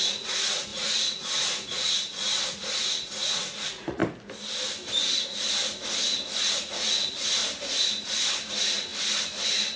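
Crosscut saw worked single-handed (single buck) through a log, rasping back and forth in an even rhythm of about two strokes a second. The strokes stop briefly about four seconds in, with one sharp knock, then pick up again.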